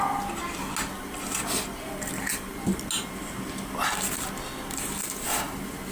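Scattered small clicks and crackles of a fork cracking and handling crisp puri shells, the sharpest about three seconds in, with a short plastic-bag rustle about four seconds in.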